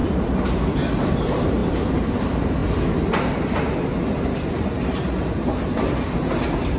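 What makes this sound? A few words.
subway train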